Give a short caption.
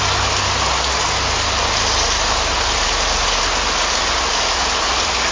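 Heavy rain falling steadily on leaves and the ground: a constant, even hiss and patter.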